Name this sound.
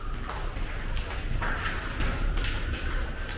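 footsteps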